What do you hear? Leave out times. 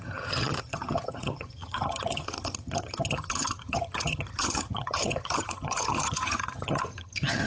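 Close-miked wet chewing of abalone coated in abalone-gut sauce: a steady run of small moist clicks and smacks.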